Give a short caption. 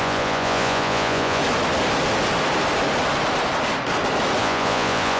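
A long string of red firecrackers exploding in a continuous rapid crackle that blurs into one dense rattle.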